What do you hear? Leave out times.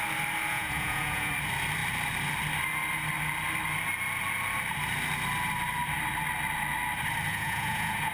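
Dirt late model race car's V8 engine running hard, heard from inside the cockpit, its note rising and falling as the car laps a dirt oval.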